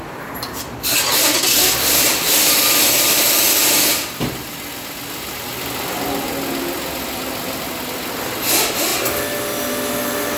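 The engine of a 2009 Toyota Highlander starts about a second in and runs loudly for about three seconds. After a sharp click it settles to a steady idle. It is being run to check the newly welded center muffler for exhaust leaks.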